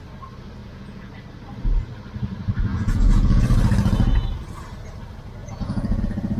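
Motorcycle engines passing close by, heard from inside a slow-moving car: a loud one from about one and a half to four and a half seconds in, and a second, quieter one near the end, over a low, steady cabin hum.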